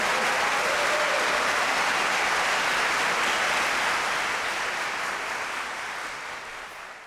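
Concert hall audience applauding steadily, the applause fading out near the end.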